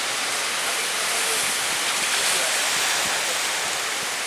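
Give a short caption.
Sea waves breaking and washing in the surf, a steady rushing noise.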